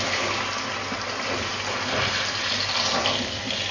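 Semolina halwa cooking in ghee in a wok on a gas burner while it is stirred with a metal spoon, giving a steady hiss.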